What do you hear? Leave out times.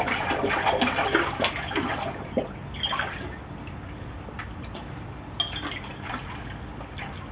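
A Thai ridgeback dog splashing about in a shallow clay basin of water.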